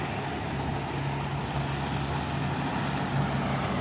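Motorboat engine running steadily out on the water, heard as a low, even hum.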